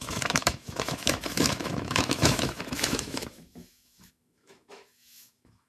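Kraft-paper mailer envelope crinkling as it is handled, dense for about three and a half seconds, then a few faint rustles.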